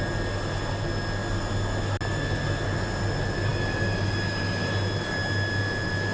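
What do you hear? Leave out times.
Steady electrical hum with a thin high whine from an open elevator control cabinet, with a few sharp clicks scattered through it as the panel is worked on.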